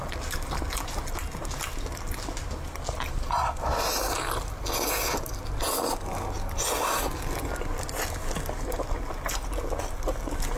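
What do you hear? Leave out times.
Close-miked wet chewing and biting of braised pork intestine.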